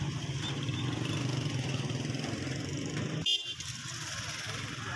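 Street traffic noise, with engines and motorcycles running steadily. A brief horn beep sounds about three and a half seconds in.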